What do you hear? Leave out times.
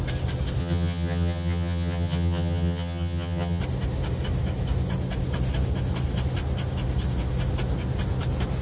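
Steam traction engine pulling an eight-bottom plow under load, its exhaust chuffing in a steady rhythm over a continuous low rumble.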